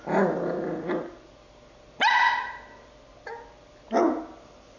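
Bichon Frise puppy, ten weeks old, barking in a series of calls. A longer, drawn-out sound fills the first second. The loudest, sharpest bark comes about two seconds in, a brief yip follows, and another bark comes near the end.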